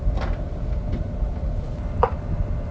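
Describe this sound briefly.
Steady low rumble and hum of a ship's machinery, with wind buffeting the microphone.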